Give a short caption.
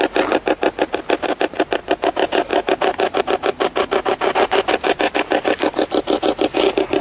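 Ghost-hunting spirit box sweeping through radio frequencies.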